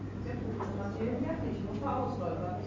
gelsenkirchen-horst, markenstrasse - gelsenkirchen-horst, horster café